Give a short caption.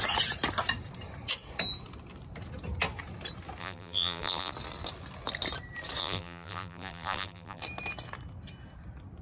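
Irregular metal clinks and clanks of tow-bar safety chains and hooks jangling as a tow bar is handled and coupled to a car's front base plate. Several of the hits ring briefly.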